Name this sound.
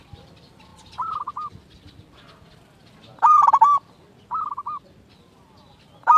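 zebra dove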